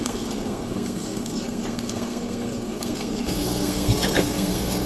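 Thick masala paste bubbling and spattering softly in a steel pan as it is stirred with a silicone spatula, with a few faint ticks. About three seconds in, a steady low hum comes up under it.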